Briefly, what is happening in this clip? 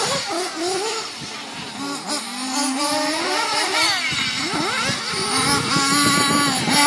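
Radio-controlled off-road buggy's small motor running at high pitch, revving up and down repeatedly as the car speeds up and slows around the track.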